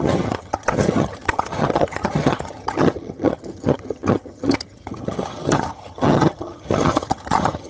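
A slab of crushed ice being bitten and crunched: a rapid, irregular run of sharp crackling crunches.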